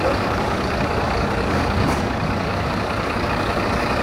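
Six-cylinder diesel engine of a MAN LE 14.250 fire engine idling steadily, loud and close.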